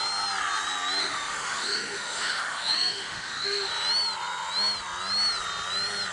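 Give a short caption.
Himax brushless electric motor and propeller of a DW Foamies Juka 40-inch foam aerobatic RC plane, whining steadily with its pitch rising and falling over and over as the throttle is worked to hold a nose-up hover.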